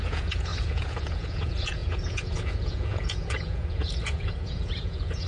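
Close-up chewing of a crisp home-grown lettuce and pork-belly wrap: irregular crunches over a low steady rumble.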